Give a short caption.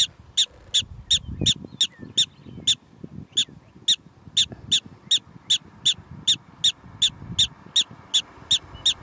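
Black-tailed prairie dogs calling.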